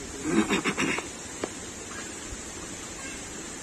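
A rhesus macaque gives a short, rough, pulsed call lasting under a second, followed by a single faint click.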